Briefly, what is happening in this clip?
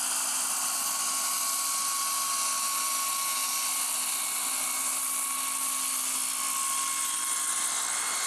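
Small gas turbine of a radio-controlled Sikorsky S-64 Skycrane scale model helicopter running in flight: a steady high-pitched whine over a loud hiss.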